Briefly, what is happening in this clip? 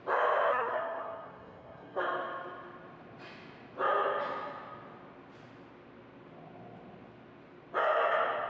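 A dog barking: five single loud barks.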